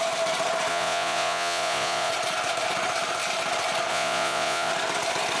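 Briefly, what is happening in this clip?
Predator 212cc single-cylinder mini bike engine idling steadily, its Mikuni carburetor's air mixture screw being turned out to richen a lean, chugging idle.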